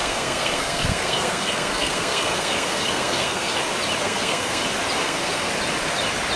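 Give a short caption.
Steady rush of falling water from a waterfall.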